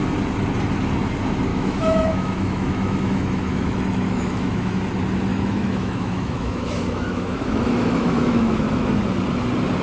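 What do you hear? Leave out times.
Mack front-loader garbage truck's diesel engine running steadily.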